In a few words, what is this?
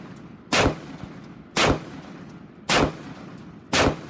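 rifle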